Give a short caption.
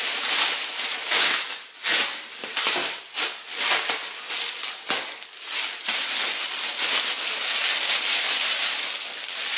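Clear plastic packaging bag crinkling and rustling as it is handled and pulled off a fabric picnic backpack.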